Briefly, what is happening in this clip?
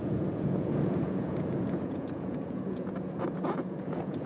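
Road and engine noise of a moving car heard from inside, a steady rumble with a few light clicks.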